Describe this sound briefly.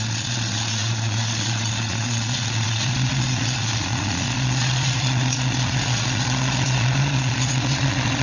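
New Holland TT50B tractor's diesel engine running steadily while driving a flail mulcher that shreds vine prunings, growing gradually louder as the tractor comes closer.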